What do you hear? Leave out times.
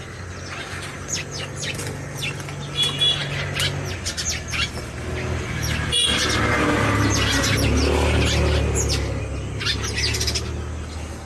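Small birds chirping in short high calls, repeated irregularly throughout.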